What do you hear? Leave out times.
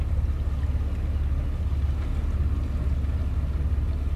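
Boat engine running with a steady low hum, unchanging throughout.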